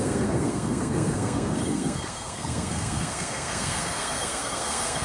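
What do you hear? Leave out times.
Wind buffeting the camera microphone in gusts, a loud low rumbling noise that swells and eases.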